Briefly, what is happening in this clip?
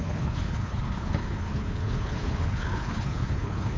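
Busy street-market ambience.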